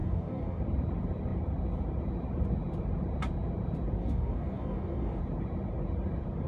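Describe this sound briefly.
Cabin noise inside a taxiing Airbus A319: steady low rumble of the engines at idle and the rolling airframe, with two faint clicks.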